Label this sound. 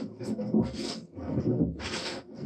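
hand plane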